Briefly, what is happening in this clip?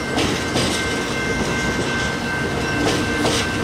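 AMT push-pull commuter train of double-deck coaches passing close by, its wheels clicking over the rail joints in an even rhythm with a high, steady ringing from wheels and rails.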